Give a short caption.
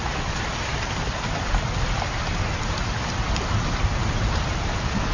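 Steady rain falling on leaves, with a low rumble underneath.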